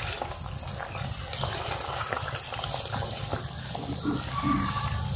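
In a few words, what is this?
boiling curry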